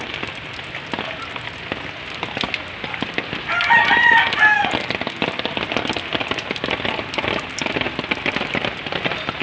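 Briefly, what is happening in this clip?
Steady rain pattering on surfaces.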